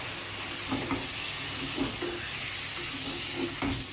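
Curry sizzling in a nonstick kadai while a spatula stirs it, with a few knocks of the spatula against the pan, the sharpest one just before the end.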